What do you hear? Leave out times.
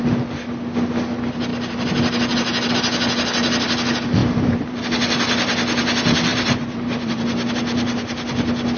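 Colored pencil shading on paper.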